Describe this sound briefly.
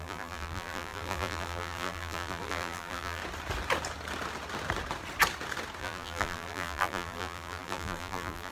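Kitchen knife slicing a squid tube into rings on a chopping board: irregular soft clicks and knocks as the blade meets the board, over a faint low hum.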